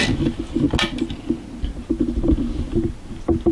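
Rocker paddle of a dimmer wall switch in an outdoor electrical box clicked twice, about a second apart, followed by faint handling noise and small ticks.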